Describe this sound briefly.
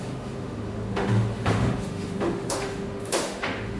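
The sheet-metal casing of a small inverter stick welder knocking and sliding on a tabletop as it is turned around by its handle, with a few separate knocks.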